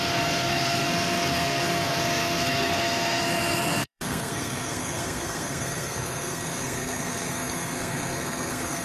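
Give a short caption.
Loud, steady engine whine and rotor noise of a hovering helicopter, heard from inside the cabin at the open door.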